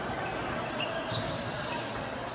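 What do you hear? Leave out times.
Light volleyball being played in an echoing sports hall: the light ball struck by hands a few times.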